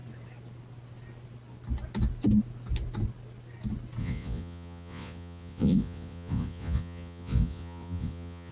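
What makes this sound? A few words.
computer keyboard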